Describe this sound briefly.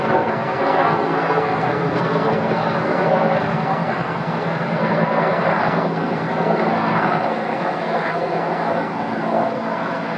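JGSDF UH-1J helicopter flying overhead, its rotor and engine giving a steady, unbroken drone.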